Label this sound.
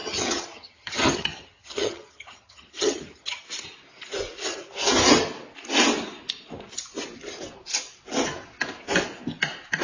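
slurping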